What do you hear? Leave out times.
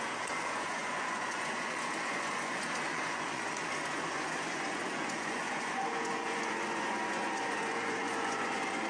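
O-gauge model freight train cars rolling on three-rail track with a steady clatter.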